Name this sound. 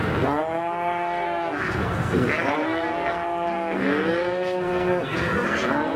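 calf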